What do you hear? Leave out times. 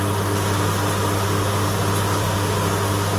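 Steady low hum and whir of reef-aquarium equipment, the return pump and circulation pumps running the tank and sump, with a faint even hiss of moving water.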